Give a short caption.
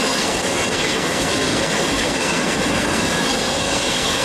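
Empty Norfolk Southern coal hopper cars rolling past close by, their steel wheels rumbling and clattering on the rails, with a steady high wheel squeal on top.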